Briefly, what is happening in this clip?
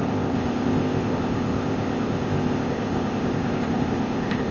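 Steady background hum with a few held tones, like a fan or air conditioner running in a small room.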